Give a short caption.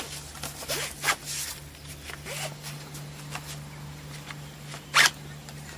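A zipper being pulled in several short rasping strokes.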